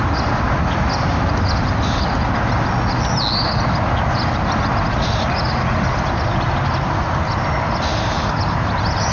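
Wild birds chirping, short high calls repeated again and again, over a steady low background rumble.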